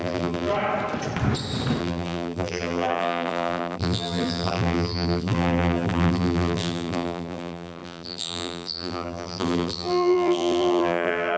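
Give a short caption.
Indoor basketball game in a gym hall: players' voices with a basketball bouncing on the hardwood floor, echoing in the hall.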